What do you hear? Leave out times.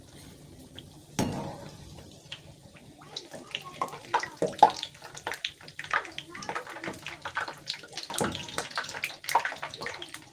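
Bofrot dough balls deep-frying in hot oil in a frying pan.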